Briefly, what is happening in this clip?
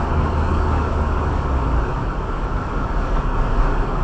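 Car driving at about 40 km/h, heard from inside the cabin: a steady low rumble of engine and tyre noise.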